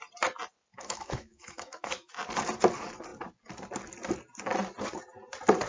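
Irregular rustling, clicking and rubbing of hands working a latex 260Q twisting balloon at the neck of an air-filled foil balloon.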